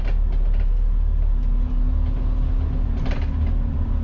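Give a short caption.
Scania N230UD double-decker bus's five-cylinder diesel running on the move, heard from inside the passenger saloon: a steady low rumble whose engine note shifts up and down in pitch as the bus changes speed, with scattered rattles and knocks from the body.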